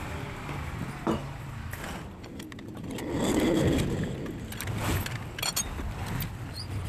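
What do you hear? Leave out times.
Tire work on a spoked dirt-bike wheel.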